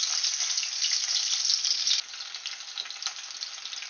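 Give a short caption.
Rohu fish pieces sizzling and crackling as they shallow-fry in hot oil in a nonstick pan, turned over with a slotted wooden spatula.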